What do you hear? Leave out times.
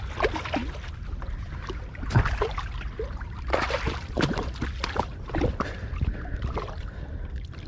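Water sloshing and splashing against a rock ledge as a hooked tailor is worked through the shallows and landed, under a steady low rumble.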